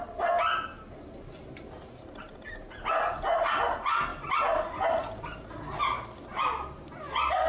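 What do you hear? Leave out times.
Toy poodle puppy barking in runs of short, high yips.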